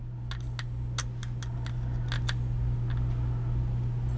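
Small push-buttons on a handheld command box clicking irregularly as they are pressed, over a steady low hum that slowly grows louder.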